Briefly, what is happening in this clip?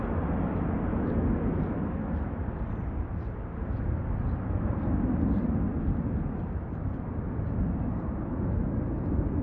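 General Electric CF6 turbofan engines of a Boeing 747-400 at climb-out thrust: a loud roar with a steady high whine.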